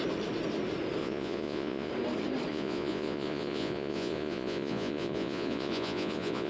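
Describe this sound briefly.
Nitrile-gloved fingers rubbing and scraping over freshly applied acrylic nails, with scattered small scratchy ticks over a steady low background hum.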